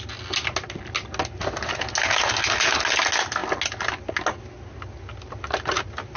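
Thin clear plastic packaging tray crinkling and clicking as it is handled and flexed to free an action figure, with a denser run of crackling in the middle and only scattered clicks near the end.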